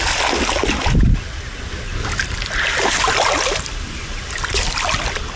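Water splashing and sloshing in irregular bursts as a small hooked Mayan cichlid is fought and reeled in, with one heavy knock about a second in.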